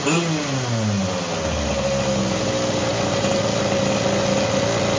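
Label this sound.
model car engine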